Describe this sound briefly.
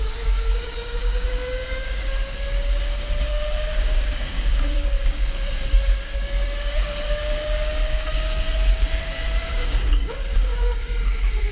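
Electric go-kart motor whining under a constant low rumble.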